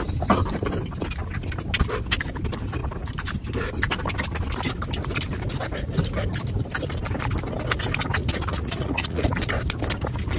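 Close-up wet chewing and lip-smacking of a steamed momo dumpling: quick, irregular mouth clicks all through, over a low steady hum.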